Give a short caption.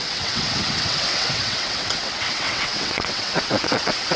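Small waves washing up on a sandy beach with a steady hiss of surf.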